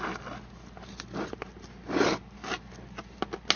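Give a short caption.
Metal tape measure being handled against a toy.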